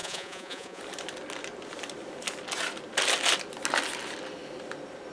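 Clear plastic bag crinkling as hands dig into it and pull pieces off a white lump of modelling material, in irregular crackles, with a louder burst of handling about two and a half seconds in that then thins out.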